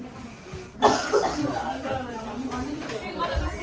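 People talking. The speech starts about a second in after a quieter moment; the words are not made out.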